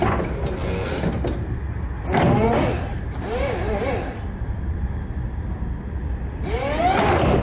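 Toyota electric forklift running, its electric motor whining in pitch that rises and falls, loudest in two spells about two and a half seconds in and near the end.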